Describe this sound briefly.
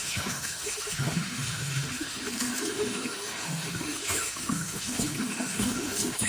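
Tap water running into a sink over a stainless wire basket of small steel rifle trigger parts, rinsing them after ultrasonic cleaning.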